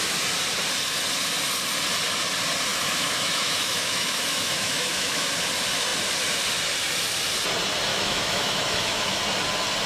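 A standing GWR Castle Class 4-6-0 steam locomotive with a loud, steady hiss of escaping steam.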